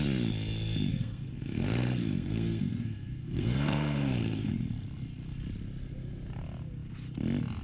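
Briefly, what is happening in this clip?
Dirt bike engine revving up and down as it is ridden over the track, its pitch rising and falling in repeated short bursts of throttle.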